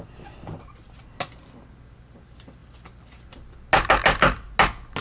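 Sharp taps and clicks from handling trading cards: a few faint ticks, then a quick loud burst of four taps about three and a half seconds in and two more near the end.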